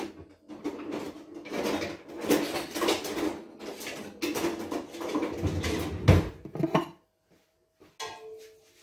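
Metal cookware and utensils clattering and scraping in a pot on the stove, a dense run of clinks and knocks that stops about seven seconds in, followed by one short clatter a second later.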